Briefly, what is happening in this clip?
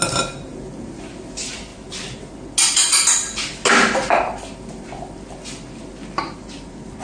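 Stainless steel cookware clinking and knocking as cooked noodles are tipped from a metal mesh strainer into a steel pot and sauce is poured in from a pan.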